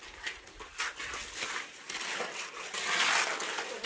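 Shovels and a hoe scraping through wet concrete as it is spread, in repeated rasping strokes, the longest and loudest about three seconds in.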